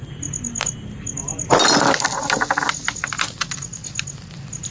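Glass Mountain Dew bottle wrapped in a red-hot heater element bursting from the heat with a loud sudden crack, followed by a second or two of glass shards clinking, crackling and scattering. A single sharp click comes about a second before the burst, and a faint rapid high ticking runs underneath.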